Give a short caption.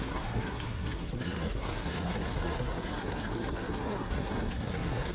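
Steady rush of wind on the microphone during a fast mountain-bike descent, mixed with the noise of the tyres rolling over a dry dirt and rock trail.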